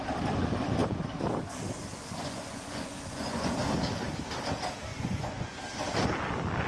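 NSWGR C32 class steam locomotive 3265 and its carriages rolling slowly past, wheels knocking over the rail joints with a steady hiss of steam.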